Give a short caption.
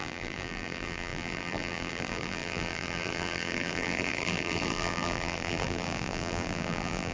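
Southern Railway Schools-class 4-4-0 steam locomotive No. 926 Repton and its carriages rolling along a station platform. The sound swells to its loudest.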